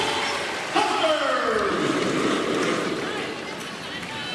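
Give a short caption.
Arena crowd cheering and shouting after a point.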